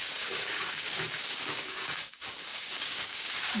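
Crinkly packaging being handled and unwrapped: irregular crackling and rustling, with a short lull a little past the middle.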